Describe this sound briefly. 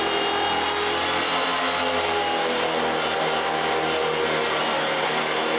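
Hammer drill boring a hole into a concrete floor for a wedge anchor.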